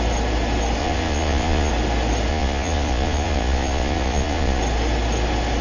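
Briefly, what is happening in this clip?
Steady low hum and hiss of background noise.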